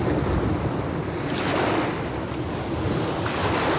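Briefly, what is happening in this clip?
Small sea waves breaking and washing up a beach.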